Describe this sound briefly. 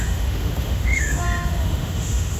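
Birds calling in several short chirps scattered through, over a steady low background rumble.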